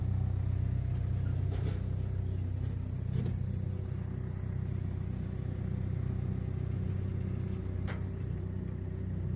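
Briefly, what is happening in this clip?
Diesel engine of a yellow hydraulic log loader running steadily, heard from the open operator's station, with a few sharp knocks and clicks from the machine scattered through.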